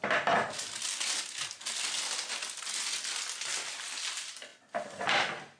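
Baking paper crinkling and rustling as it is peeled back and pushed around a baking tray, with a short pause and then another crinkle about four and a half seconds in.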